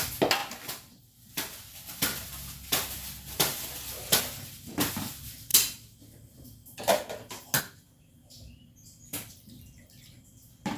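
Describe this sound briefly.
Hand-washing of plastic cups, basins and a stone mortar: many sharp knocks and clatters of plastic and stone.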